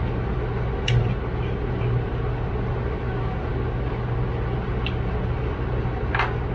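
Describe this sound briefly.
Steady low hum of an electric box fan, with a few sharp clicks and cracks as steamed blue crab shells are broken and picked apart by hand.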